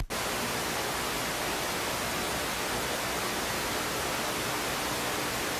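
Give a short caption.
Steady static hiss from an audio signal fault.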